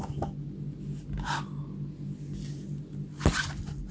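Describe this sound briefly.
Pages of a hardcover picture book being turned and handled: soft paper rustles and crackles.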